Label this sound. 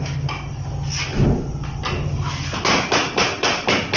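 wall panel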